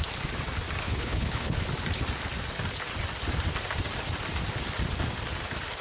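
Steady rain falling, with scattered drops ticking, over an uneven low rumble.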